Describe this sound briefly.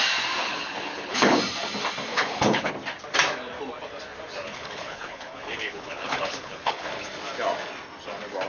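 Cab of a VR Dm7 diesel railcar rolling slowly along the track: irregular clunks and rattles, with indistinct voices talking.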